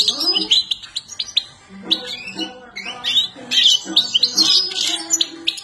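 European goldfinch twittering: a rapid, jumbled run of high chirps and trills with quick pitch glides, loudest at the start and again in the second half.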